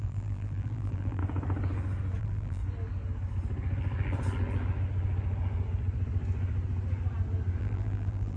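Steady low engine rumble that slowly grows a little louder.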